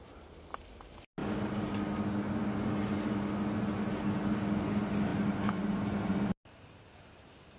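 Steady machine hum with a low, even drone, starting abruptly about a second in and cutting off suddenly near the end, between stretches of faint background noise.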